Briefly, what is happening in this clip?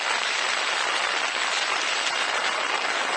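Steady rushing wind and propeller noise on the onboard camera microphone of a Ranger 2000 FPV model plane in flight, with a faint steady high-pitched motor whine.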